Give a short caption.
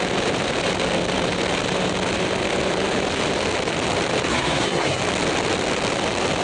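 Caterham SP/300.R race car at speed, heard from its open cockpit: a dense rush of wind and road noise with the engine note running underneath.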